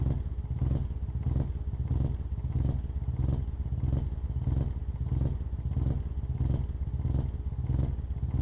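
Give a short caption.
Mazda RX-2's rotary engine running steadily, its exhaust note pulsing in an even, lumpy rhythm through a large aftermarket muffler.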